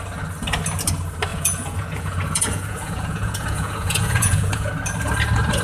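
Multicab's engine running with a steady low rumble, with scattered clicks and rattles from the vehicle's body during the ride.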